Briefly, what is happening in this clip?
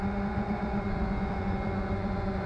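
Electric motors and propellers of a small radio-controlled drone, heard from a camera mounted on it, running with a steady whine.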